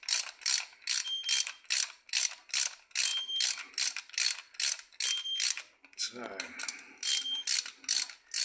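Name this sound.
ratchet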